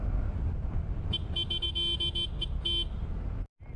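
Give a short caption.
A vehicle horn sounding in short, repeated toots, in three clusters.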